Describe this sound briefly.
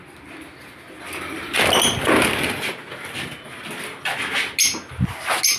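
Lovebirds chirping in short calls among bursts of wing flapping, rustling and knocks, coming irregularly.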